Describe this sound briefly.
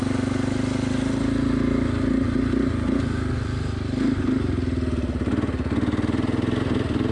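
Yamaha 350 sport quad's engine running under way on a dirt trail, revs rising and falling with the throttle.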